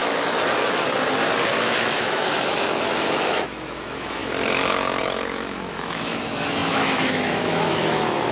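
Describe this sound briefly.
Historic-class racing motorcycles at speed, their engines passing one after another, the pitch rising and falling with each pass.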